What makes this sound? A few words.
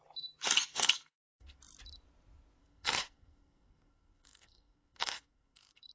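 camera shutter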